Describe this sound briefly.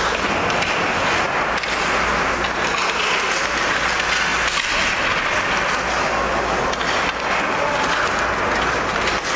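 Ice rink sound during play: skate blades scraping and carving on the ice under a steady din of spectator chatter.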